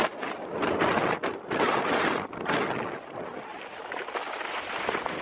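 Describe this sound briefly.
Sled rushing down a snowy slope: rough, gusty rushing of snow and wind buffeting the microphone.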